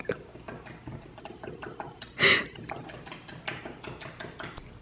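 Metal spoon clicking and scraping against a small bowl as egg-white and oat-flour batter is mixed by hand, in quick irregular clicks. A short, louder noise comes about halfway through.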